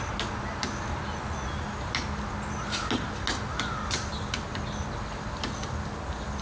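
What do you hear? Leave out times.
Pileated woodpecker pecking at a black walnut limb.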